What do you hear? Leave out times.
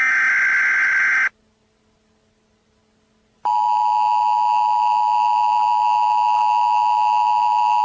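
Emergency Alert System tones. The SAME header data bursts come first: one ends just as the sound begins.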